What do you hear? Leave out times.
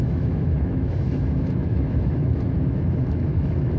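Car engine and tyre noise heard from inside the cabin while driving at low speed: a steady deep hum.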